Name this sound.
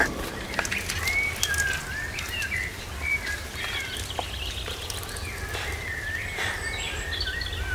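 bird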